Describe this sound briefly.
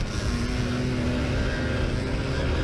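Simson moped's small two-stroke single-cylinder engine running hard from on board, the revs rising and falling as it rides. A dense low rumble runs underneath.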